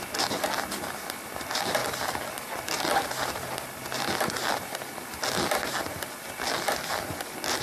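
Knitting needles working knit stitches in acrylic yarn: faint soft clicks and rustles, roughly one a second.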